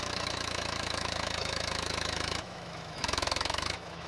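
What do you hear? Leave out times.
Swaraj 963 FE tractor's three-cylinder diesel engine running hard under load as its four-wheel-drive tyres spin and dig into loose sand, the tractor failing to climb the dune.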